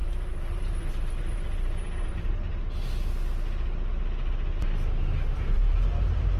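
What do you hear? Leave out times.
Double-decker bus running, heard from the upper deck: a steady low engine and drivetrain drone with road noise.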